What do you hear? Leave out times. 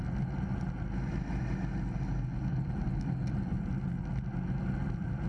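Steady wind rush on the microphone of a bike-mounted camera during a fast road-bicycle descent, mixed with the hum of the tyres on asphalt.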